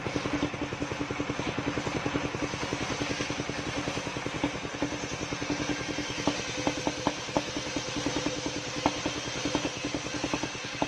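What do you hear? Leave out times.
Engine of a vehicle-mounted circular sawmill running steadily at constant speed, driving the saw blade. Scattered light clicks and knocks come over it.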